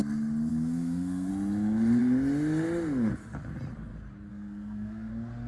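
A car engine accelerating, its pitch climbing steadily for about three seconds and then dropping sharply as the throttle is let off. It then runs at a lower, steady pitch, with a few short blips near the end.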